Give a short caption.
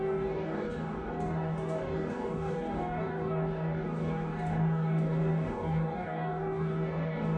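A heavy ring of six church bells cast by John Taylor & Co in 1925 (tenor 19-3-14 in E-flat), rung full-circle by hand ropes. The bells strike one after another in a steady, unbroken rhythm, their tones overlapping, heard from the ringing chamber below.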